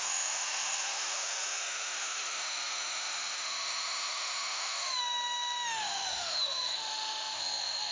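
DeWalt brushless electric die grinder running with no load, its high whine stepping down in pitch as the speed control is turned from the top setting of 25,000 RPM to the lowest of 7,500 RPM. The biggest drop comes about five to seven seconds in, after which it runs steady at the lowest speed.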